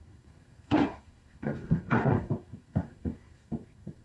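Wooden knocks as a redwood board is handled and fitted into place against the wall: one sharp knock about a second in, a quick cluster of knocks, then a few lighter, spaced taps that die away.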